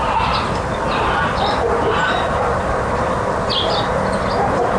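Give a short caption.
Village outdoor ambience: hens clucking and small birds giving short, scattered chirps, over a steady low background noise.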